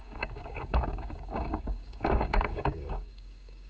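Knife cutting and scraping through tough possum hide and flesh on a board during skinning: irregular scrapes, clicks and knocks, busiest a little past the middle.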